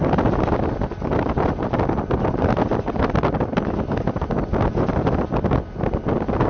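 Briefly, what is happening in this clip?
Wind buffeting the microphone in the cab of a moving Chicago and North Western SD40-2 diesel locomotive, over the running of its EMD 16-cylinder two-stroke diesel and the wheels on the rails. The wind noise is loud and gusty throughout.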